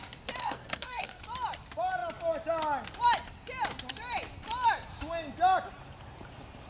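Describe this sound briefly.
Children sparring with toy lightsabers.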